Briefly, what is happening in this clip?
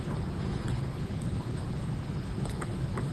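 Steady hum of a large sports hall, with scattered sharp clicks of table tennis balls striking paddles and the table, about ten at uneven spacing.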